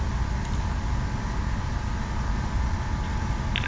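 Steady low rumble with a faint hiss: launch-pad ambience around a Falcon 9 as it vents cryogenic vapour during its final pre-launch chill-down.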